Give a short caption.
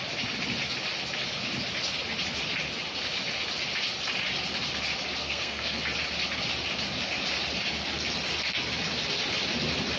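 Steady rain falling on a wet street, an even hiss of drops.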